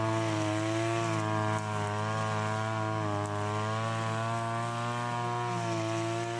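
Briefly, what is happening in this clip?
Stihl FS 90 AV brushcutter engine running while cutting grass, its revs rising and falling as the throttle is worked.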